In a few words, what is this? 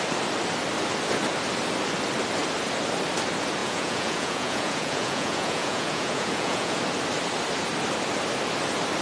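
noise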